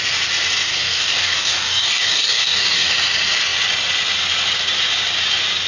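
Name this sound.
toy train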